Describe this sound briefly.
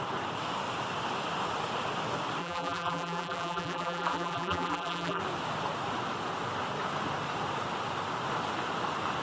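Steady, even rushing noise that does not change, with no distinct events.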